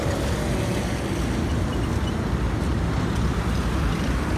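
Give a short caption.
Heavy road traffic passing close by: trucks and cars driving on an unpaved road.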